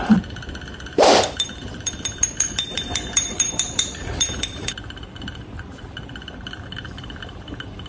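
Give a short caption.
Glass labware clinking.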